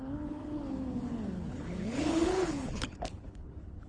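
A 6-inch FPV quadcopter's four brushless motors (Hyperlite 2205.5 1922KV spinning 6x4x2 props) whine, their pitch rising and falling with the throttle. About two seconds in, the throttle is chopped and then punched, and the pitch climbs. Near three seconds the pitch drops away with a few knocks as the quad comes down in the grass.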